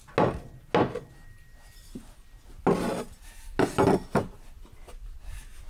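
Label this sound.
knocks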